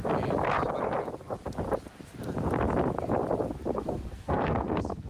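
Strong wind buffeting the microphone: loud, gusting noise that starts just after the beginning and swells and eases several times.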